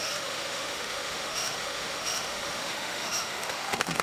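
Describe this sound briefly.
A car tyre rolling over hard plastic toys, cracking and snapping them in about four separate bursts of sharp cracks, over the steady hum of the idling car engine.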